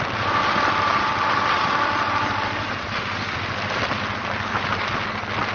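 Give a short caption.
Passenger train running along the track, heard from an open door.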